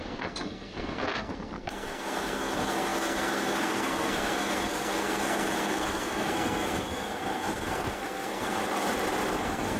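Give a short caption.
Sailing yacht under motor: the engine's steady drone under wind buffeting the microphone and water rushing past the hull.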